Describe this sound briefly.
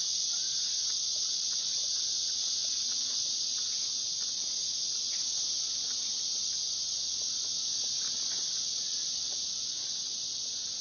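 A chorus of cicadas.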